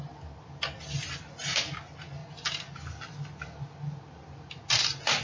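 Card being cut into one-inch strips on a paper trimmer: a few sharp clicks with small ticks and scraping between them, the loudest pair of clicks close together near the end.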